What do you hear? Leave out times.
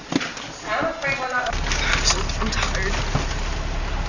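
Knocks and clicks of a camera being handled inside a car, with a brief voice.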